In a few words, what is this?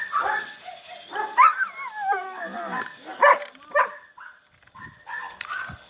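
dog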